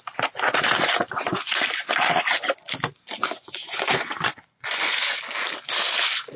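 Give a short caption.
Foil trading-card pack wrappers and plastic packaging crinkling and tearing in irregular bursts as hockey card packs are handled and opened.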